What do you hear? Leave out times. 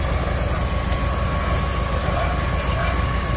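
A heavy engine running steadily, the fire tender's engine driving the pump that feeds the fire hose, with a constant hiss of water spray over it.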